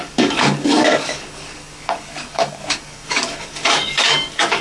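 Cookware being handled: pots, their plastic lids and dishes clattering and knocking together in a string of irregular short knocks.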